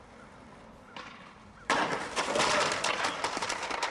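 A low background hiss, then about two seconds in a sudden loud crash with dense clattering and cracking that goes on to the end.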